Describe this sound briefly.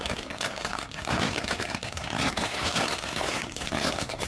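Clear plastic poly bag crinkling and rustling continuously as it is handled and opened and a folded T-shirt is slid out of it.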